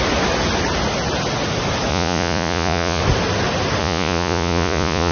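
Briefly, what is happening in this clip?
Steady, loud rush of fast-flowing water, a stream or waterfall running high in monsoon spate, with enough water to make the crossing risky.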